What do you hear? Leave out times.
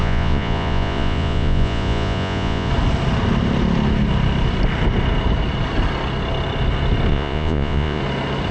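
Small Honda motor scooter running steadily while being ridden through town traffic, with road and engine rumble throughout.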